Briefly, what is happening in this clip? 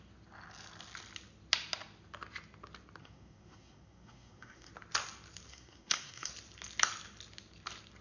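Slime being handled in a plastic tray, along with plastic moulds and a squeeze bottle.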